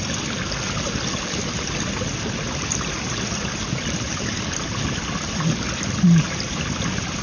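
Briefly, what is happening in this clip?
Steady trickle of a small running stream.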